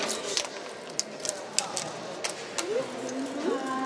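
Girls' voices talking in a sports hall, with scattered sharp clicks and taps.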